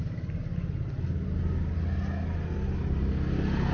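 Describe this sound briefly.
A vehicle engine running close by.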